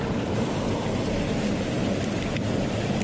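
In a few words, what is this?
rushing water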